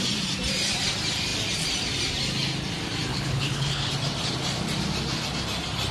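Road traffic noise: a steady mix of engine hum and road noise from vehicles moving nearby.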